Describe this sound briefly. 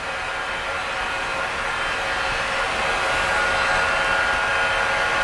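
Large CNC lathe running a turning job.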